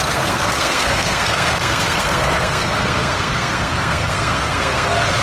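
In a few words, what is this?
toy train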